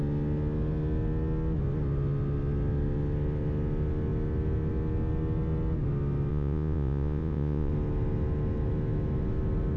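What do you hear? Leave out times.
Suzuki SV650 V-twin race motorcycle engine at racing pace, recorded onboard with wind rushing past. The revs fall through downshifts early on and rise again through quick upshifts.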